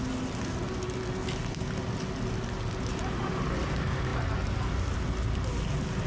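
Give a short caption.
Quail eggs and whitebait sizzling in a hot cast-iron griddle.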